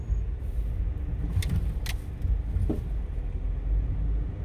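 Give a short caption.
Low, steady rumble of a car driving slowly along a town street, heard from inside the cabin.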